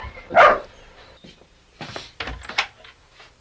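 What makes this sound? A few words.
cereal pouring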